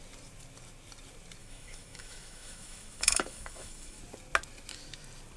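Steel ladle stirring shredded chicken into a pot of broth, with two sharp clinks of the ladle against the aluminium pot, a little over a second apart past the middle.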